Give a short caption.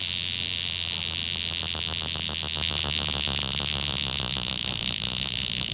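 Mechanical alarm of a 1965 Jaeger-LeCoultre Memovox wristwatch ringing: a small hammer inside strikes the case in a rapid, steady buzzing rattle.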